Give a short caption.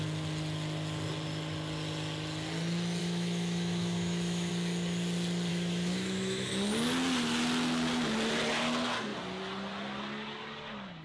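Diesel pickup truck's engine at a drag strip.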